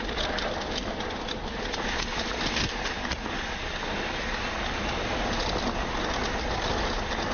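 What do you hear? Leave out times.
Trail motorcycle riding down a rough, steep track: a steady rumble and rattle of wheels and frame over stones.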